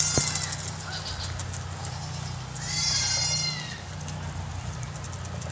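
Guinea pigs wheeking: two high-pitched whistling squeals, one at the start and one about three seconds in, each just under a second long and arching slightly up then down in pitch. Underneath is a faint low steady hum.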